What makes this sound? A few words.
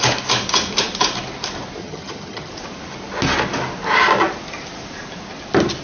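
crossbow parts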